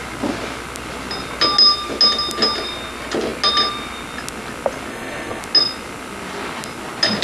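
Small metal bell on a toy playhouse rung by pulling its hanging handle: several separate, irregular dings, the loudest about two seconds in.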